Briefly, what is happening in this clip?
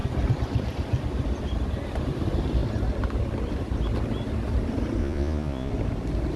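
Low rumble of wind and road noise from a moving car.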